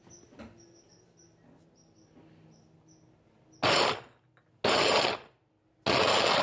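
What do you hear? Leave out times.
Scattered clicks and knocks of a glass chopper bowl and its lid being handled.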